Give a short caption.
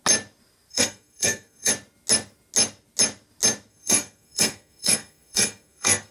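Small hammer striking metal: a few scattered taps.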